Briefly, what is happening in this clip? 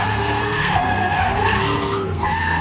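SN95 Ford Mustang drift car heard from inside the cabin, its engine revving up and down repeatedly while the tires squeal through a drift.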